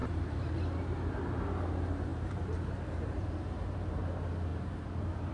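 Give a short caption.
Helicopter flying overhead.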